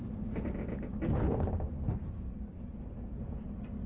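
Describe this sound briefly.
Inside a JR West 103-series electric commuter train pulling away and gathering speed.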